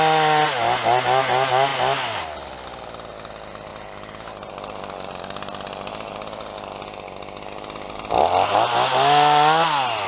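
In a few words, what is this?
chainsaw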